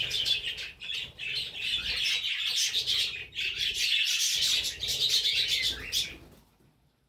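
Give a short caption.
A flock of budgerigars chattering and warbling continuously in a dense, busy chorus.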